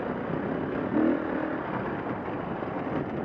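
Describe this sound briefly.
2011 KTM 350 dirt bike's single-cylinder four-stroke engine running hard on a trail, over a steady rush of noise. The revs rise and fall through several louder bursts of throttle.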